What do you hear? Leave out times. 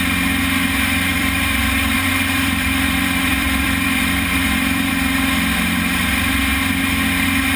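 Steady drone of a single-engine light aircraft's piston engine and propeller in flight, a dense stack of unchanging tones over a hiss.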